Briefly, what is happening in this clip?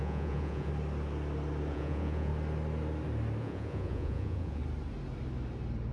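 Wood-Mizer band sawmill's engine running steadily while its band blade cuts through a cedar log.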